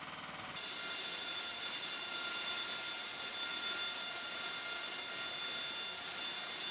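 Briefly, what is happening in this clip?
Steady jet-turbine whine over a hiss, several high tones held level.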